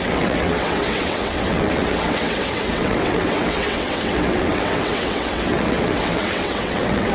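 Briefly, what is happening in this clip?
Rotary pre-made-pouch packaging machine running while it fills pouches with rice cakes.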